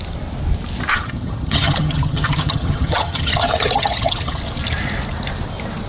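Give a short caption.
Hands swishing shredded cabbage around in a steel pot of water, with irregular splashing and sloshing.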